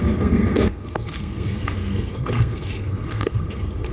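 Footsteps of someone walking along an outdoor path, under a low steady rumble, with two sharp clicks, one about a second in and another a little over two seconds later.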